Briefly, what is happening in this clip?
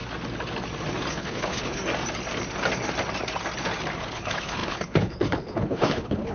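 Horse-drawn stagecoach on a dirt road: hooves clip-clopping with the wheels and harness rattling in a dense, steady clatter.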